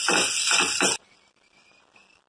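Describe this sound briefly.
Shredded potatoes sizzling in a frying pan while a wooden spoon stirs and scrapes them, with several short scraping clicks.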